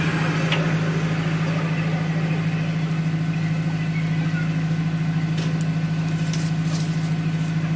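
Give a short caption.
Steady low hum in the room.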